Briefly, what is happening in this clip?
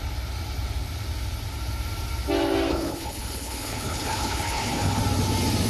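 Freight train hauled by GE diesel-electric locomotives approaching with a steady low diesel rumble.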